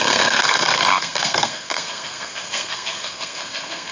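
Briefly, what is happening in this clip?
Two dogs on a wooden floor: scuffling and a few sharp clicks and knocks.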